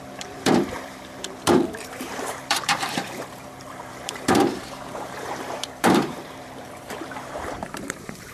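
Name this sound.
knife chopping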